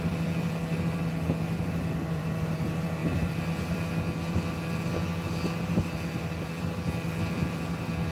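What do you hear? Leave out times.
Snowmobile engine running steadily at cruising speed, a constant even drone.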